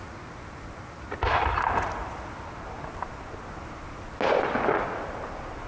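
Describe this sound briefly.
Aerial fireworks going off.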